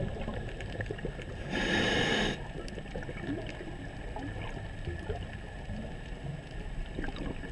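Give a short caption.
Scuba diver breathing through a regulator underwater.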